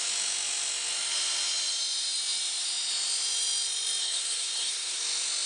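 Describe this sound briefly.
Work Sharp Ken Onion electric belt sharpener running steadily, its motor humming under a continuous gritty hiss as a Collins machete's steel edge is ground against the coarse abrasive belt. This is the grinding that raises a burr along the length of the blade.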